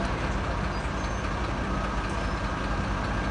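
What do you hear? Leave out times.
Heavy diesel engines of a wheel loader and a dump truck running steadily with a low hum.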